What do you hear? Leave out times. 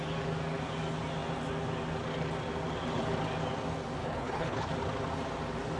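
A large engine running steadily at one constant speed, a loud, even drone with a low hum.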